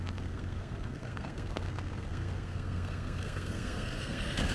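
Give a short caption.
Rainy city street.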